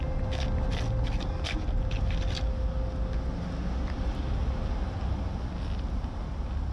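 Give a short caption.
Tabby cat eating canned wet food from a foil tray close by.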